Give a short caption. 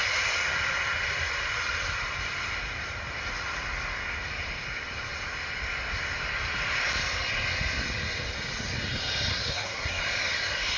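Embraer Phenom 300E light jet's twin turbofan engines roaring at takeoff power.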